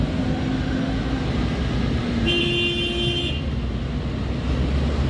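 Tram approaching the stop with a low, steady rumble that grows stronger. Midway through, a horn sounds once, for about a second.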